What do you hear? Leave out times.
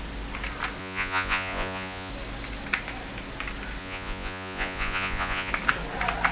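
Computer keyboard typing: faint, irregular keystrokes over a steady low hum.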